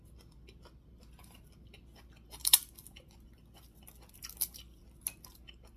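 Close-up chewing and crunching of fried fish eaten by hand: a scatter of small crisp crackles and clicks, the loudest a little under three seconds in.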